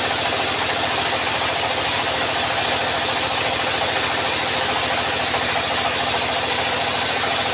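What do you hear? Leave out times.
Engine-driven vertical band sawmill running steadily under load as its blade cuts a teak log into slabs: a constant engine drone with the hiss of the blade in the wood.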